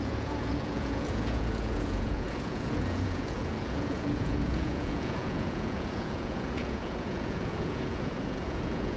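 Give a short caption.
Steady rumble of city street traffic.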